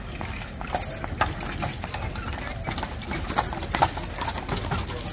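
Pair of draft horses' hooves clip-clopping on an asphalt street as they pull a carriage past, in uneven strikes a few times a second.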